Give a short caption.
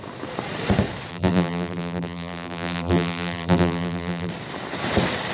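Aerial firework shells bursting overhead: about a dozen sharp booms, some in quick succession, over a continuous rumble.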